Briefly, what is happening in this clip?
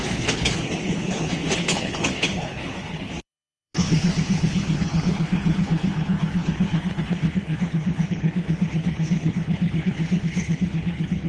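Passenger train running along the track, heard from on board.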